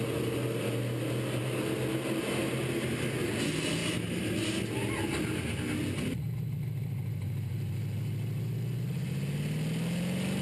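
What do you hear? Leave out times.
Hobby stock race car's engine at racing speed, heard from inside the car's cockpit, its pitch rising and falling as the driver gets on and off the throttle.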